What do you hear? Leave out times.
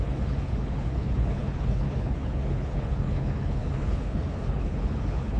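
Heavy diesel engines of dump trucks and an excavator running in a steady low rumble.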